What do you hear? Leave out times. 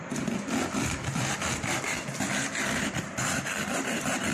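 A thin saw blade rasping back and forth across the top of a metal aerosol spray can in rapid strokes, pausing briefly a few times. It cuts off suddenly, leaving a steady hum with one sharp click.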